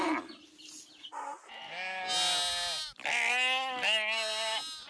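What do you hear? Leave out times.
A run of animal calls.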